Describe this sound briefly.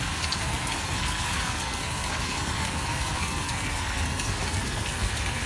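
Steady rain falling, with water trickling and pouring.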